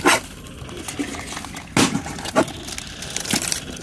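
Crinkling and rustling with a few sharp knocks; the loudest knock comes about two seconds in, with another just after.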